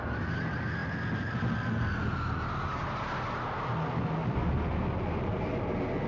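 A rumbling droning soundtrack with a faint high tone that rises slowly and then falls away.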